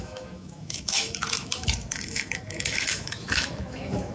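A raw egg cracked on a drinking glass and emptied into it: a handful of faint taps and crackles spread over a few seconds.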